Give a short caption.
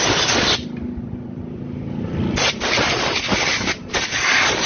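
Compressed-air blow gun blasting in four hissing bursts.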